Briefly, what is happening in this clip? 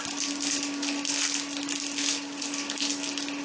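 Hand-cranked vertical piston sausage stuffer pushing pork emulsion into an edible collagen sausage casing: irregular crackling and rustling as the crank turns and the casing fills and slides over the plastic-covered table, over a steady low hum.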